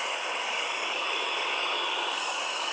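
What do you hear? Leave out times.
Built-in electric air pump of an Intex Dura-Beam air mattress switching on and running in deflate mode, sucking the air out of the mattress.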